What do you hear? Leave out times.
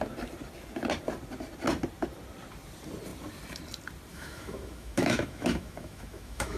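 Handling noise.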